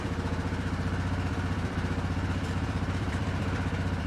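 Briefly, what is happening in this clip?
2002 Yamaha Grizzly 660's single-cylinder four-stroke engine running.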